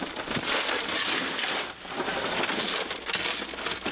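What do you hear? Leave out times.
Metal shovels scraping and digging into a load of gravel on a steel trailer bed.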